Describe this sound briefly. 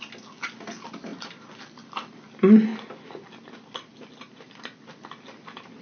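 Close-miked mouth sounds of a person biting and chewing breaded fried chicken wings: wet chewing with many small crackles and clicks.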